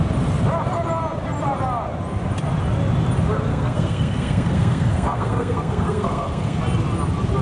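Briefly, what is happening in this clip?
Many motorcycle engines running together in a steady low drone, with horns tooting now and then.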